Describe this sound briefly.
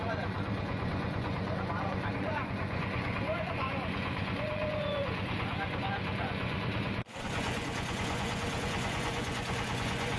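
Engine of a wooden river boat running steadily at an even pitch.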